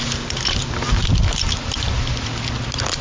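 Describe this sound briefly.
Irregular clicks, knocks and jangles of climbing and rigging hardware being handled up in the tree, over a low steady hum.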